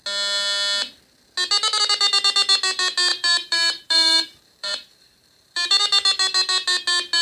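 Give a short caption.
Home-built Arduino glider vario beeping through its small speaker: a short beep, a longer steady tone.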